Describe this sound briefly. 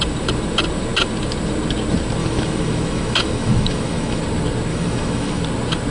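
Scattered light clicks and taps at irregular spacing over a faint steady room hum.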